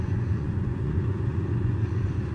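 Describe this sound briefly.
A car on the road with a steady low rumble.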